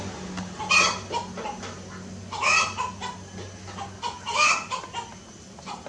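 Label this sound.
animal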